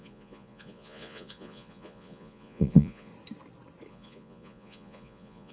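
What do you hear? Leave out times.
A person chewing food with the mouth closed, with small clicks of chopsticks against a bowl.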